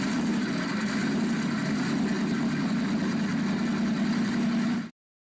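A vehicle engine idling steadily, then cutting off suddenly about four and a half seconds in.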